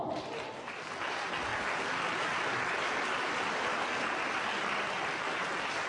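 An audience of school pupils applauding. The clapping swells about half a second in and then stays steady, with a few voices over it at the start.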